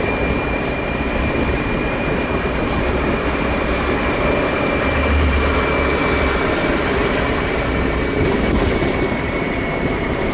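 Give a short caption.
Scania CN230UB bus on the move, heard from inside the passenger saloon: steady engine and road noise with a constant high whine.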